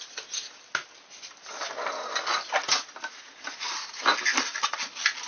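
Hands handling a small plastic USB vacuum cleaner body and pieces of polystyrene foam: an irregular run of small clicks, taps and scratchy rustles.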